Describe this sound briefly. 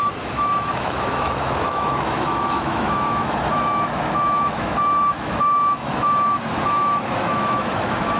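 Freightliner M2 box truck's Cummins ISB 6.7-litre six-cylinder diesel running.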